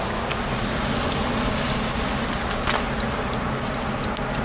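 Steady low outdoor rumble, with one sharp click about two and a half seconds in as rocks are handled, plus a few fainter ticks.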